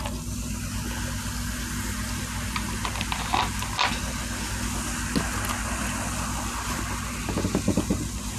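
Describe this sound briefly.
Close-up eating sounds from a person eating a sub sandwich: wet chewing and mouth sounds, with a few sharp clicks and short clusters of ticks, and some handling of the sandwich's paper wrapper.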